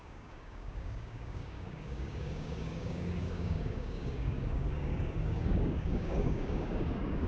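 A vehicle's engine hum and noise building steadily louder as it approaches.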